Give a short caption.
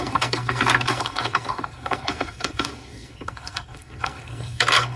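Irregular clicks, taps and light rustling of hands positioning mesh fabric and plastic sewing clips on a sewing machine's bed, with no stitching.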